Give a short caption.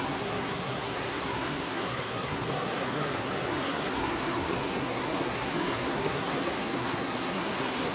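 Sea surf breaking and churning against the rocks at the foot of a sea cliff.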